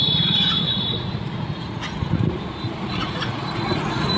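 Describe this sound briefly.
Street traffic at a busy road junction: motorcycle and auto-rickshaw engines running and passing, with short high-pitched squealing tones cutting in and out several times, and faint voices in the background.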